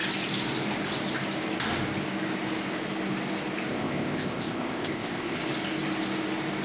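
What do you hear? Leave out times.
Tap water running into a stainless steel sink as a whole parrotfish is rinsed and rubbed clean under it by hand, with a few short knocks against the sink.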